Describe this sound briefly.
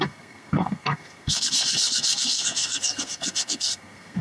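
A dried baby wipe rubbed in quick, soft strokes over cardstock and masking tape, blending ink in around the masked edges.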